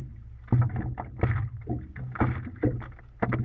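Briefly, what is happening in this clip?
Stand-up paddleboard paddle strokes splashing in the water.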